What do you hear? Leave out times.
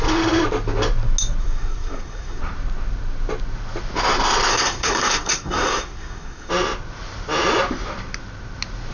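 Handling noise at a painting desk: paintbrushes picked up and moved with light clicks and knocks, and a sleeve rustling close to the microphone in irregular bursts.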